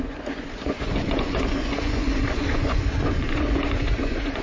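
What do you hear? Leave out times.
Specialized Epic cross-country mountain bike being ridden on a trail: steady tyre rolling noise and wind buffeting, with continual rattles and clicks from the bike over rough ground.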